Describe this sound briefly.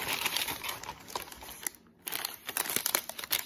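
Paper takeout bag and paper food wrappers crinkling and rustling as they are opened and rummaged through.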